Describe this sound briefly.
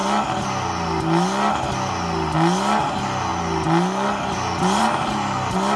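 BMW M2 (F87) N55 turbocharged 3.0-litre straight-six idling briefly.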